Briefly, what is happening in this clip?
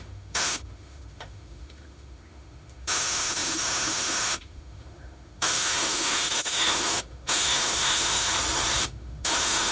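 Airbrush spraying primer with its air pressure set at 18 psi.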